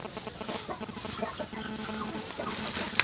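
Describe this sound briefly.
A flock of chickens clucking, many short clucks overlapping.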